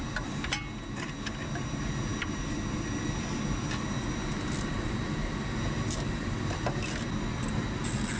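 Steady low background rumble, with a few faint, scattered clicks from a socket wrench and extension turning out the bolts that hold a CFM56-5B fan outlet guide vane doublet.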